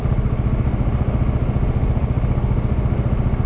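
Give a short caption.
Honda Clubman motorcycle engine running at a steady, unchanging pitch.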